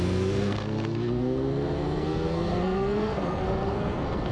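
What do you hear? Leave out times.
BMW superbike inline-four engine through an Akrapovic exhaust, under way.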